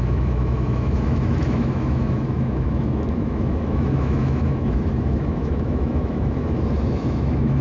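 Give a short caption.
Tractor-trailer's diesel engine running and tyre noise heard from inside the cab while driving, a steady drone.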